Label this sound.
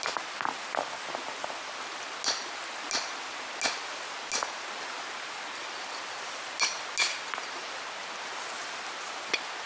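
hammer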